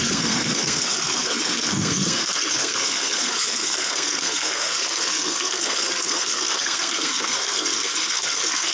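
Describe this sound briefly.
Heavy rain falling in a steady downpour, a constant loud hiss.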